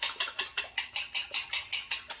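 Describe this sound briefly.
A metal fork beating egg wash in a ceramic bowl.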